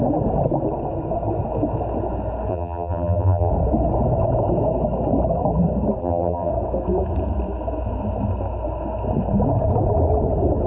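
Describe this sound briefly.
Muffled underwater noise heard through a camera's waterproof housing: a steady low rumble and hiss of moving water.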